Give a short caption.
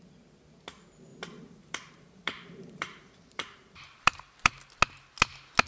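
Hatchet chopping wood.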